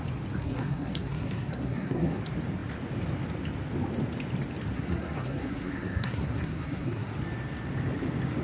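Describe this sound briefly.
Steady rain during a thunderstorm, with many single drops ticking close by over a continuous low rumble of thunder.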